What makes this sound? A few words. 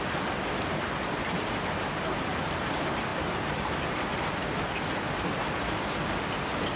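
rain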